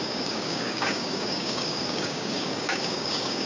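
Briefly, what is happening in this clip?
Steady high-pitched insect drone, like crickets, running throughout.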